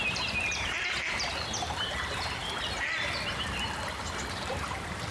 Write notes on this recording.
A sound walk from the city sounds recorded in Meersburg, the choir was recorded in the Basilik of Birnau and the nature noises were recorded in the forest around Deisendorf, Salem and Illmensee, recorded and edited By Maxime Quardon